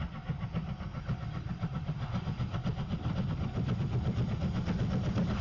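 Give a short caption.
C10 8, a JNR Class C10 tank steam locomotive, working hard as it approaches, its exhaust beats fast and even and growing steadily louder.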